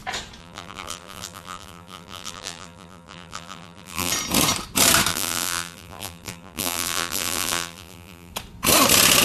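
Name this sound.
impact wrench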